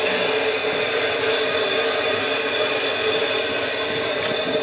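Gas burner under a kettle corn kettle burning steadily, a constant rushing noise with a few steady hums, as the oil in the kettle heats up before popping.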